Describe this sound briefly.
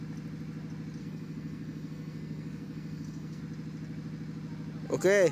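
A steady low machine hum.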